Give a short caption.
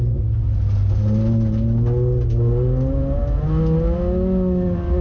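Volvo 850 rallycross car's five-cylinder engine racing hard, its revs repeatedly climbing and dropping through gear changes and corners.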